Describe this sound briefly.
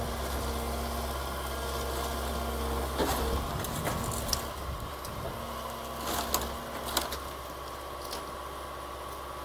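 Excavator's diesel engine running steadily.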